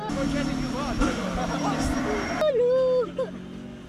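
People's voices over a steady hiss with low hum-like tones. The hiss cuts off abruptly a little past halfway, leaving a single high voice.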